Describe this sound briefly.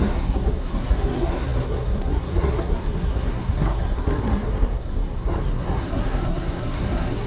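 Kawasaki 250 cc parallel-twin motorcycle engine running under way.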